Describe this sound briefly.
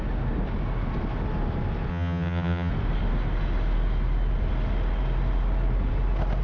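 Busy road traffic heard from a moving motorbike: a steady, loud mix of motorcycle, auto-rickshaw and truck engines.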